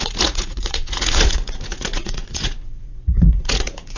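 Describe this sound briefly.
Foil wrappers of Bowman Draft baseball card packs being torn open and crinkled, with the cards handled between them. The rustling comes in spells.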